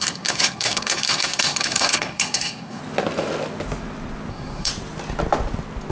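A quick, uneven run of about a dozen sharp clicks, several a second, for the first two and a half seconds, then faint handling rustle with two single clicks near the end.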